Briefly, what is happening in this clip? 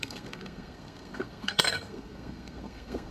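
A metal spoon stirring a rum and grapefruit-juice cocktail over ice in a glass.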